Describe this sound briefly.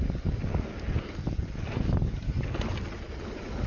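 Mountain bike riding a rough trail: tyres rolling over dirt and rocks, the bike rattling over bumps, and wind buffeting the microphone.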